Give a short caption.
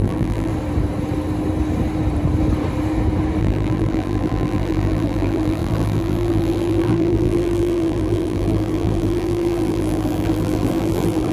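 Sumitomo SH300 hydraulic excavator running under load while it digs and swings, a steady engine sound with a strong whine that wavers slightly in pitch.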